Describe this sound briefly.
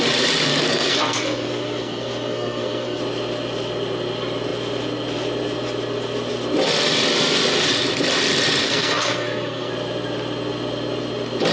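Singer sewing machine stitching a waistband onto a skirt in several short runs.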